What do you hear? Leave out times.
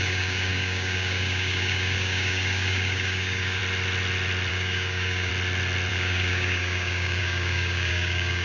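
Parajet V3 paramotor engine, freshly rebuilt and tuned, running steadily in flight with a rushing hiss over it.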